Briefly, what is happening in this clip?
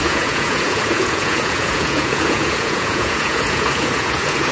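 Small stream rushing steadily as it spills over a shallow drop, a constant even wash of water.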